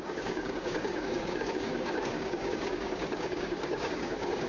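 Vintage engine running steadily with an even, continuous mechanical clatter.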